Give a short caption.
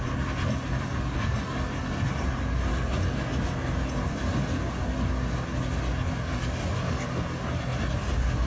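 Boat engine running steadily, a low rumble with water and air noise over it.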